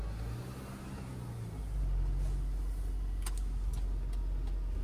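Truck engine running under load while driving, heard from the cab: its pitch rises gently in the first second or so, then a heavier, louder low rumble sets in about two seconds in. A few sharp clicks sound around the middle.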